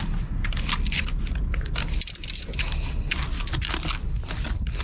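Wind buffeting an action camera's microphone in a heavy, steady low rumble, with many irregular clicks and knocks from the camera and gear being carried along on foot.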